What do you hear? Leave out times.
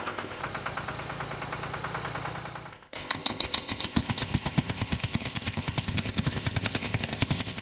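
A steady high hiss with several short rising squeaks.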